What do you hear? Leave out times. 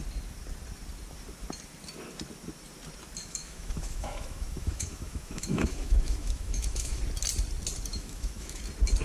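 Climbing hardware on a lead climber's harness, carabiners and quickdraws, clinking in scattered light metallic clinks as the climber moves.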